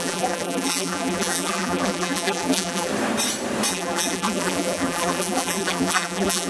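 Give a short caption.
Two metal spatulas clacking and scraping rapidly on a steel teppanyaki griddle as meat and onions are chopped and turned, over a steady sizzle of frying food.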